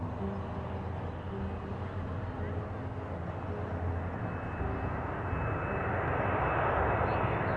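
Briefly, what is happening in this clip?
Boeing 777 on final approach, its GE90 turbofans growing steadily louder as it nears and passes low overhead.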